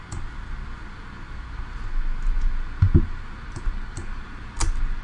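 A few scattered sharp clicks of someone working at a computer, with a duller low knock about three seconds in.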